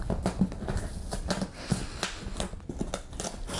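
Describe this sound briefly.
Corrugated cardboard shipping box being torn and pried open by hand along its edge: a string of irregular crackles and rips.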